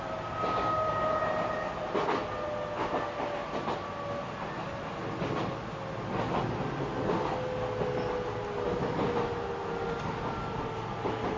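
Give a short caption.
Enshu Railway 2000-series electric train (car 2007) running on the line, heard from the cab: a rumble with irregular clicks of the wheels over rail joints, and a motor whine that slides slowly down in pitch as the train slows.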